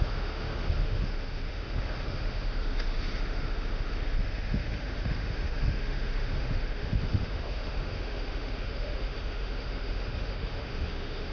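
Safari jeep's engine running steadily with a low rumble, with short knocks and bumps here and there.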